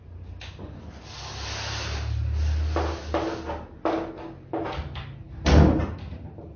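Chalk drawing lines on a chalkboard: a run of about six short scraping strokes, one for each line of a hexagonal ring, with a louder knock of chalk on the board about five and a half seconds in. Before the strokes comes a longer rustling hiss.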